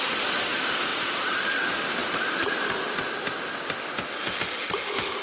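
Steady hiss, then a pencil scratching on drawing paper in quick short strokes from about three and a half seconds in, with a couple of sharp clicks.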